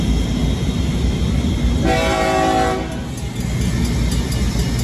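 Diesel locomotive horn sounding one blast of about a second, about two seconds in, over a steady low rumble.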